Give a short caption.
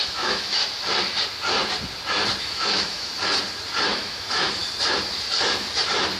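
Steam locomotive working hard.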